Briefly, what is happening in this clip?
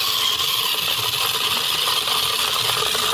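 Small electric motor of a toy RC off-road truck whirring steadily as its tyres churn through loose dry rice grains, with a constant rattle of many small ticks from the grains and gears.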